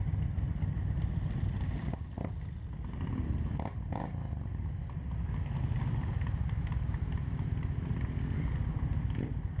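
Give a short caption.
Motorcycle engines running at low speed, a loud, steady low rumble, as a group of bikes rides off slowly together.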